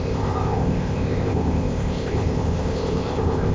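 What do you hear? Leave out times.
Double-stack intermodal freight train rolling past close by, a steady loud rumble of wheels on rail with a steady humming tone over it, heard from inside a vehicle through the closed window.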